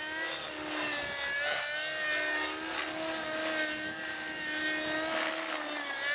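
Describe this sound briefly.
Nitro (glow-fuel) two-stroke engine of a 50-size Compass 3D Plus RC helicopter running at high revs in aerobatic flight. Its pitch keeps dipping and recovering as the load changes.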